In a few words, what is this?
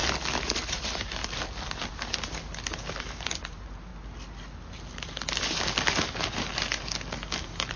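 plastic bag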